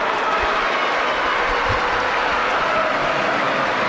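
Football crowd applauding and cheering a goal, a steady wash of noise.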